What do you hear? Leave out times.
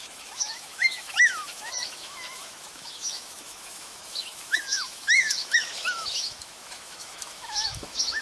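Small birds chirping, short high notes repeating throughout.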